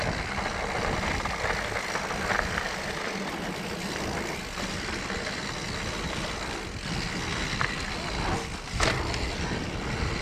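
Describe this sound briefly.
Mountain bike riding dry dirt singletrack: wind noise on the handlebar camera's microphone over knobby tyres rolling on dirt and the bike rattling, with a few sharp clacks over bumps.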